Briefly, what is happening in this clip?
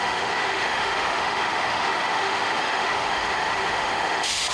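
A 1/3 hp benchtop belt sander is switched on and runs steadily.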